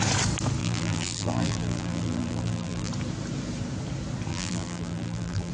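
Indistinct voices over a steady low hum, with a few brief hissing noises.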